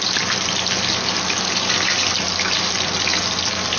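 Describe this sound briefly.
Breaded chicken thigh fillets frying in hot oil in a pan, a steady sizzle.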